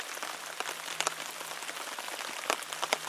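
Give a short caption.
Steady rainstorm falling on a tarp and an open plastic MRE pouch beneath it, a dense hiss of many small drop hits.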